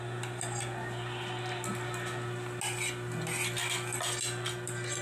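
Metal spoon and fork clinking and scraping on a plate while eating, with a few sharp clinks, the loudest about two and a half seconds in and a quick pair near the end. A steady low hum runs underneath.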